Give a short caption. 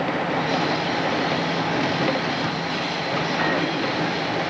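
Diesel locomotive running while the train rolls along the track: a steady engine drone under wheel and rail noise.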